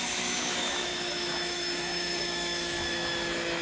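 Replica Heli Baby RC model helicopter with its engine and main rotor running steadily, the engine note dipping slightly about a second in.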